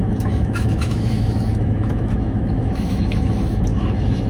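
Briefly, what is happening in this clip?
Steady low rumble of a car idling, heard from inside the cabin, with a few faint clicks and rustles from eating.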